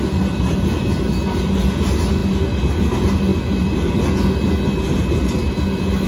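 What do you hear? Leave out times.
Loaded gravel hopper cars of a freight train rolling past at close range: a steady rumble and clatter of steel wheels on the rails.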